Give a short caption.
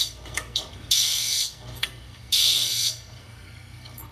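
Foley Belsaw saw sharpener's grinding wheel grinding the teeth of a large circular shingle saw blade one after another.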